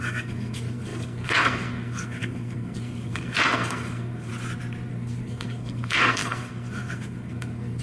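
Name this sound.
page turning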